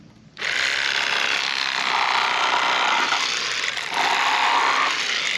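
Electric fillet knife running as it cuts the skin off a fish fillet. It starts about half a second in and runs steadily for about five seconds, its sound changing twice as the blade works along the skin, then stops near the end.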